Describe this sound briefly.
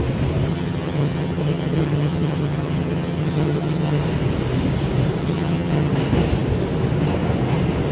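Interior of an R142 subway car running at speed through the tunnel: a steady rumble of wheels on rail and running gear.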